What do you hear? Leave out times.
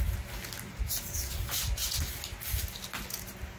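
Paper being handled and pressed down on a tabletop during gluing: soft bumps throughout.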